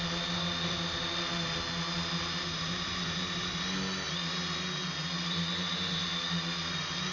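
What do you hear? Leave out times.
Brushless motors and propellers of a multirotor drone in flight, heard up close from its frame: a steady buzz with a constant high whine.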